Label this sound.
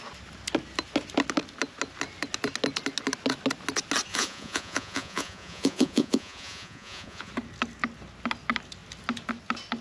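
spoon stirring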